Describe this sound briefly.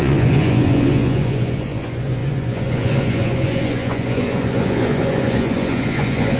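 A KAI diesel locomotive and its passenger train pass close by at speed in heavy rain, with no sign of wheel slip.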